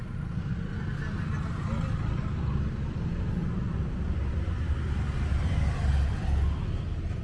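Low rumbling background noise, swelling a little about five and a half seconds in.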